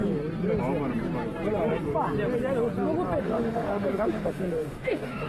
Football pitch, Sinazongwe, Zambia - At the Saturday match....
a match at the local football pitch is a great attraction in the rural community.... especially on Saturday afternoons, this is where you go...
Southern Province, Zambia